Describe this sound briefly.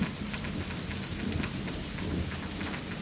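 Distant thunder rumbling low and slowly dying away, with scattered light taps of raindrops.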